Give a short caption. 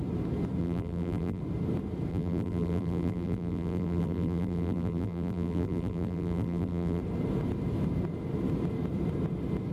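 Steady cabin roar of an Embraer E190 airliner's twin turbofan engines and airflow, heard from inside the passenger cabin, deep and even.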